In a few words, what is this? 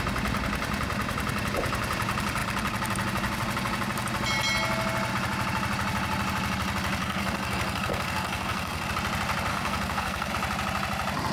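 tractor engine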